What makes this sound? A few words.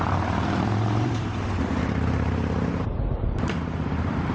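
road traffic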